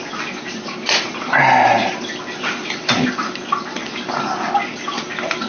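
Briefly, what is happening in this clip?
Hand tools being handled on a tile floor: a few sharp, separate clicks and taps over a faint steady hum, with short soft vocal sounds from the worker.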